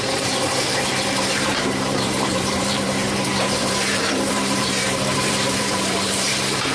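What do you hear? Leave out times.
Marinated chicken sizzling and frying in spice paste in a metal kadai, with a metal spatula stirring and scraping against the pan in scattered clicks. A steady low hum runs underneath.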